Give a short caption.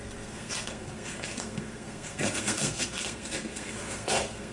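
Packing tape on a cardboard shipping box being slit along the seam with a small pointed tool: scratching and crackling of tape and cardboard, with scattered sharp clicks and taps.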